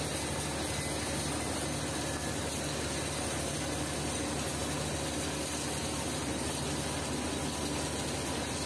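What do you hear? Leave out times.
Asphalt mixing plant machinery running: a loud, steady mechanical drone with a constant hum of electric motors and aggregate conveyors, unchanging throughout.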